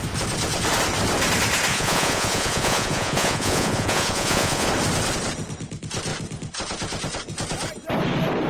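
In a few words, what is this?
gunfire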